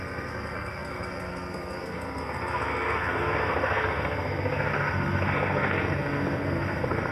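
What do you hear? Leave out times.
Helicopter flying overhead.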